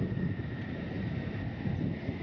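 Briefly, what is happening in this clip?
F-16 fighter jets taxiing, their jet engines running at taxi power. It is a steady rumble with a high whine over it, and it swells a few times as each jet passes.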